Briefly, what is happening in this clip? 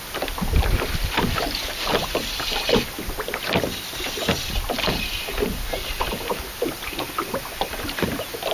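Small waves lapping and slapping irregularly against a boat hull, with wind rumbling on the microphone.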